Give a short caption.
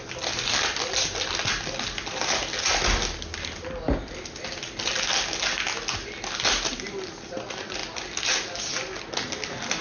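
Foil wrappers of Bowman baseball card packs crinkling as they are torn open, with cards handled between packs.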